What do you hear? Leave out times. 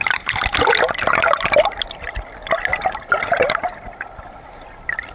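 Water heard through an underwater camera's housing: a muffled low rumble with scattered knocks and clicks.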